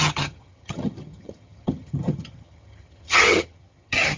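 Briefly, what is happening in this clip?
Packing tape being ripped off the roll in about five long rasping pulls to seal cardboard boxes, with smaller knocks and rustles of the cardboard between the pulls.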